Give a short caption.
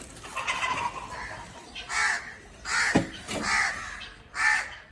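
Birds calling.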